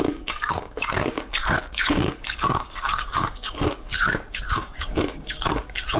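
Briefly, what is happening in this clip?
Close-up crunching and chewing of ice: pieces of carbonated ice bitten and crushed between the teeth in rapid, dense crunches.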